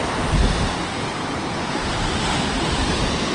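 Ocean surf breaking and washing up a sandy beach, with wind rumbling on the microphone, briefly stronger just under half a second in.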